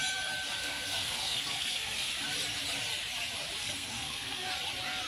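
Steady crowd ambience: a hiss-like wash of noise with faint, indistinct distant voices.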